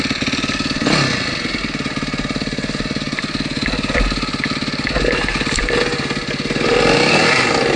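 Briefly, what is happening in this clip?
Dirt bike engines revving up and down in repeated bursts, the bikes working hard on a steep, technical climb. Steadier low running in between.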